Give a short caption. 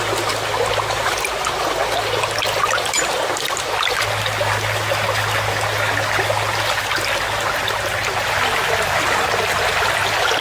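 Shallow stream trickling over stones, with scattered splashes and sharp clicks from hands and a knife working vegetables in the water.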